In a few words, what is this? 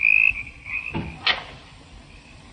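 animal call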